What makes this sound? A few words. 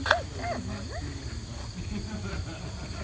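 puppy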